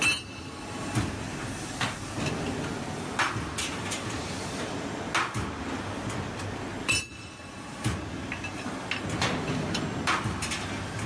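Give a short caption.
Hydraulic angle-flange punching and cutting machine for ductwork working in a steady cycle.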